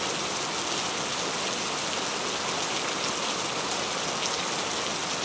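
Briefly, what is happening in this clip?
Oil, soy sauce and white vinegar sizzling steadily in a frying pan while the chillies, garlic and sesame seeds are stirred.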